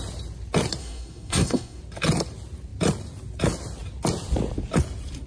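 Steady chopping: a hand tool strikes sharply and evenly, about three times every two seconds.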